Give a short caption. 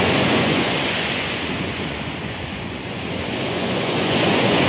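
Ocean waves washing on a shore.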